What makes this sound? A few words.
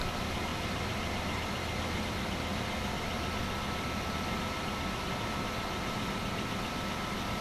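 water splash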